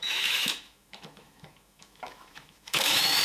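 Cordless drill spinning a socket in two short bursts to undo a fastener on a transmission shifter linkage: a brief, quieter run near the start and a louder run about two and a half seconds in, with a rising whine.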